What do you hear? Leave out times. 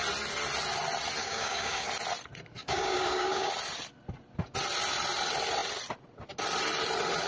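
Cordless electric ratchet running in bursts as it backs out the screws holding a plastic cover.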